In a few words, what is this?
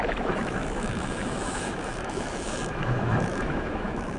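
dolphins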